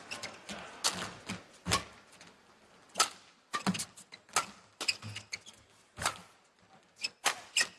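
Badminton rally: rackets striking the shuttlecock again and again in quick, irregular succession, about one to two hits a second, with shoes squeaking on the court floor.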